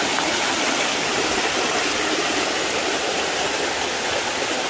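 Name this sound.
stream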